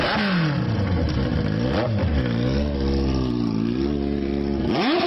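Kawasaki Z1000's inline-four engine through a megaphone exhaust, being revved. The pitch drops off, jumps up and falls again, then wavers. Near the end it cuts to another motorcycle engine whose pitch climbs and drops.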